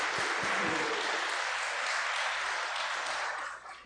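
A congregation applauding, steady clapping that dies away near the end.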